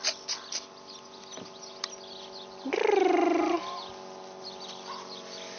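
A person making a quick run of kissing clicks with the mouth to call a puppy, about four a second and stopping within the first second. About three seconds in comes a short, loud call with a clear pitch, over a faint steady hum.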